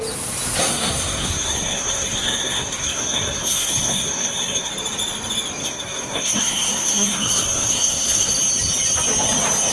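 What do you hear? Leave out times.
Passenger train rolling slowly over curved station track.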